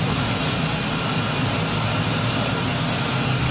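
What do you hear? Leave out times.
Dance soundtrack played over theatre speakers: a steady rushing noise like wind or distant traffic.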